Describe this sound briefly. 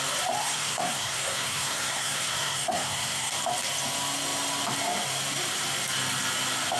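Chopped vegetables sizzling in oil as they are stir-fried in a nonstick pan, with a steady hiss broken by scattered taps and scrapes of a wooden spatula against the pan.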